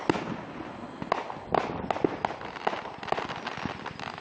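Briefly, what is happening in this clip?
Aerial fireworks going off in an irregular barrage of bangs and crackles.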